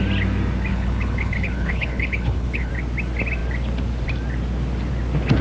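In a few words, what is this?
animal chirps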